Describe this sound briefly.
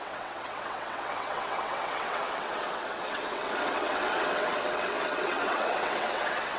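Blackpool Balloon double-deck tram running along street track, its wheels rumbling on the rails.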